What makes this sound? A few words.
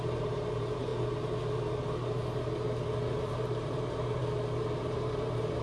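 motor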